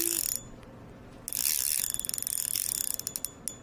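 Rapid mechanical ratchet clicking in two runs with a pause of about a second between them; the second run slows into a few separate clicks before stopping.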